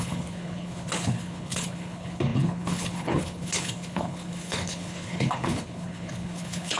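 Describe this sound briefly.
Fresh young broad-bean pods being cut into pieces by hand.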